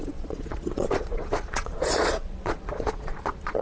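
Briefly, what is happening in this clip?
Close-miked chewing and wet mouth sounds of someone eating ramen soup with rice from a wooden spoon, a dense run of small clicks throughout.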